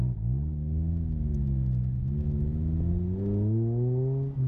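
Lotus Elise 111R's 1.8-litre four-cylinder engine, breathing through an aftermarket Larini exhaust, pulling hard after a gear change: the revs shoot up at the start, then climb steadily and drop sharply near the end. Wind buffets the uncased camera's microphone in the open cabin.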